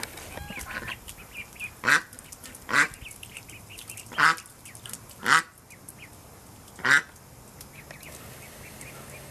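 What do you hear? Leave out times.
Young ducks calling: a steady chatter of soft peeping, broken by about a dozen short, loud calls that come singly or in pairs.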